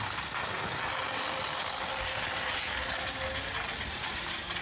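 Remote-control toy jeep's small electric motor and plastic gearbox whirring as it drives across a tiled floor, loudest about two seconds in.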